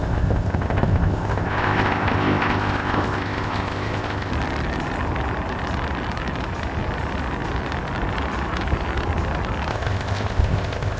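Wind buffeting the phone's microphone over a steady rumbling noise, with a broader hiss that grows louder about one and a half seconds in and holds.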